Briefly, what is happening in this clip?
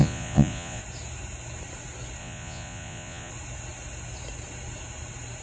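Pliers and small tools knocking and tapping against a powder-paint jar and a wooden workbench while jig heads are dipped in paint powder.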